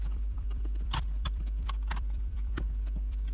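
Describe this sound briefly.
Scattered light clicks, taps and rattles of metal parts and wired panels being handled and fitted into a small aluminium power supply chassis by hand, over a steady low hum.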